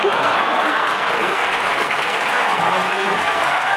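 Large audience applauding steadily in a concert hall.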